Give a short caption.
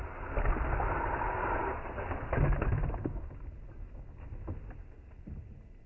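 Traxxas TRX4 RC crawler driving over loose dirt, its tyres churning and throwing soil with the drivetrain running.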